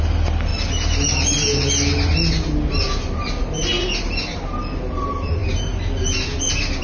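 Many small birds chirping and twittering in quick clusters of short high calls, with a steady low rumble underneath.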